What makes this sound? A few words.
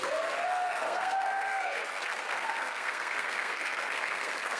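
audience applause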